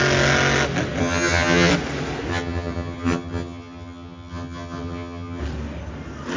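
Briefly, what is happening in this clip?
Monster truck's supercharged V8 engine revving hard again and again during a freestyle run, the pitch climbing in several sweeps between steadier running.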